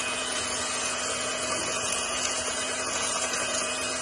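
Electric hand mixer running at a steady speed, its wire beaters whisking a thin egg-yolk batter in a bowl: a constant motor whine and hum.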